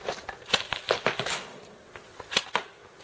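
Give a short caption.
Airsoft gun firing: sharp pops in irregular singles and quick strings.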